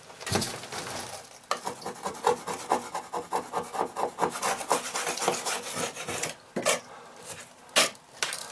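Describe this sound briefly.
Hand wire brush scrubbing hard and fast against wooden deck framing to take a white deposit off.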